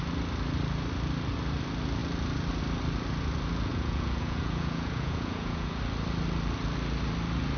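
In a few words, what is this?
machinery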